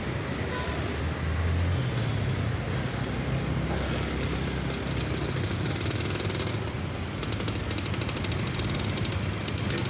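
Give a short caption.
Road traffic.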